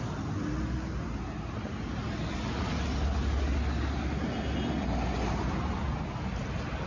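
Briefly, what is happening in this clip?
Road traffic passing close by: cars, jeepneys and motorcycles running in a steady stream of engine and tyre noise.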